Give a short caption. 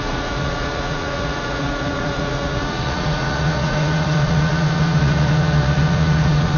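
Phantom FX61 flying wing's electric motor and pusher propeller whining steadily at high throttle, heard from the onboard camera with wind rushing past.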